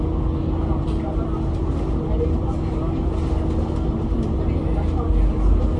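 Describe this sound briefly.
Alexander Dennis Enviro500 MMC double-decker bus, with its Cummins ISL8.9 diesel and Voith DIWA gearbox, heard from inside the bus while it is on the move: a steady low rumble with a steady whine running through most of it.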